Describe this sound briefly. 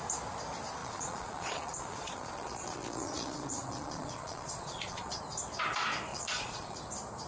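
A steady high-pitched insect drone with birds chirping now and then.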